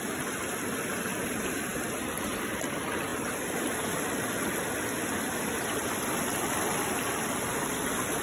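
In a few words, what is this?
river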